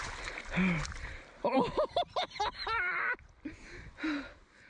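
Splashing in shallow river water as a large sockeye (red) salmon is landed at the bank, then about two seconds in a quick run of short wordless excited cries from the angler.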